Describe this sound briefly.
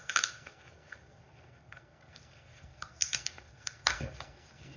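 Cut-open oil filter's metal-capped element handled in gloved hands: quiet rubbing.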